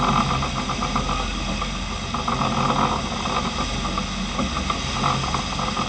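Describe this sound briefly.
Sport-fishing boat under way: a steady engine hum under the hiss of churning wake water behind the stern.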